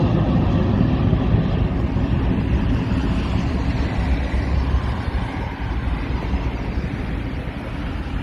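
Jet engine noise from a Boeing 737-800's CFM56-7B turbofans, a broad rumble fading steadily as the airliner climbs away after takeoff.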